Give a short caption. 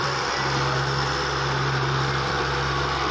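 Tractor diesel engine running steadily as the tractor and its loaded trailer drive closer.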